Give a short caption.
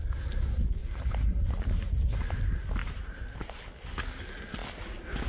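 A hiker's footsteps on a rocky, gravelly trail, steady steps on stone and grit over a low rumble of wind on the phone's microphone.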